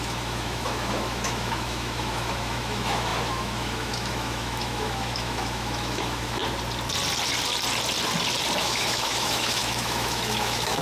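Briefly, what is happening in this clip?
Tofu pieces deep-frying in a commercial fryer's oil.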